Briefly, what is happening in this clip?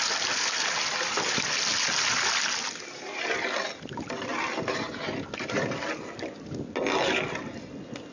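Ladle stirring and scraping through a pot of spiced fish gravy masala.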